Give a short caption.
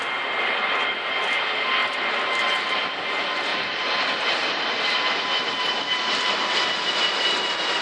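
Airbus A380-841's four Rolls-Royce Trent 900 engines at climb power as the airliner passes low overhead.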